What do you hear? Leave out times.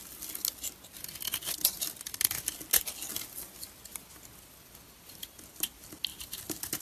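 A small knife blade scraping and shaving the surface of a bar of dry soap, in quick, irregular scraping strokes.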